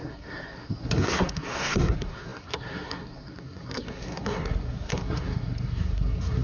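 Kayak on the water: two short splashy strokes, the second the loudest with a thud, then a steady low rumble builds from about halfway through.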